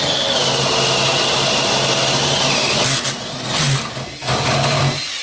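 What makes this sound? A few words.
power tool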